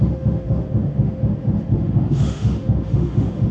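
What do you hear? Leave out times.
Passenger train heard from inside the carriage while it runs at speed: a steady low rumble with fast, continuous clatter of the wheels over rail joints and switches.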